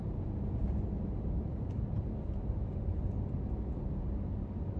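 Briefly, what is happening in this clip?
A car driving at highway speed on a paved road: a steady low rumble of tyre and engine noise, even throughout, with a few faint ticks.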